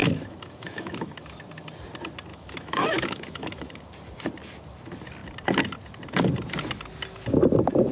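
Irregular knocks, clicks and rattles of a boat seat and its metal pedestal post being handled and fitted together, with a denser run of clatter near the end.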